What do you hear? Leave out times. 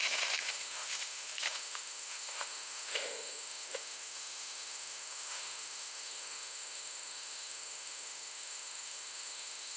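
A steady, high-pitched insect chorus.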